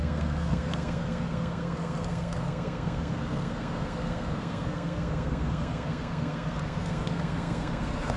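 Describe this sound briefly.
Ford Crown Victoria sedans crawling up a rocky dirt track: V8 engines running at low revs, with tyres crunching over loose stones.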